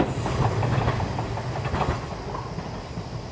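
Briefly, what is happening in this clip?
JR 189 series electric train passing: its running noise builds as it nears, the wheels clatter over the rail joints in a quick clickety-clack as the cars go by, and the sound fades as the train draws away.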